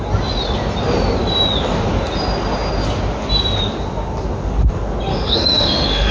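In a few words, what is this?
bird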